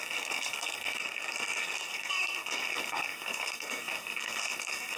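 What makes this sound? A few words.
chip bag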